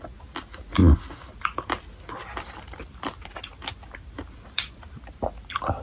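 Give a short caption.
Chewing and biting into a chocolate-coated Klondike ice cream bar: scattered small crackles and mouth sounds.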